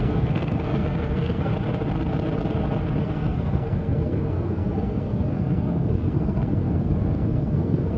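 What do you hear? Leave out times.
Falcon 9 first stage's nine Merlin engines in a steady, loud rumble during ascent, shortly after liftoff.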